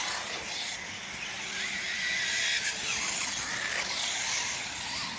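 Radio-controlled racing truggies running on a dirt track, their motors whining and rising and falling in pitch as they accelerate and brake.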